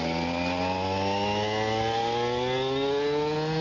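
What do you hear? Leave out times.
Vespa scooter's two-stroke engine, tuned with a Quattrini M1L 60 cylinder kit, revving up hard under acceleration.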